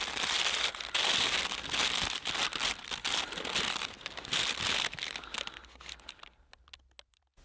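A folded paper map rustling and crinkling as it is unfolded and handled, a dense crackle that dies away about five and a half seconds in, leaving a few faint clicks.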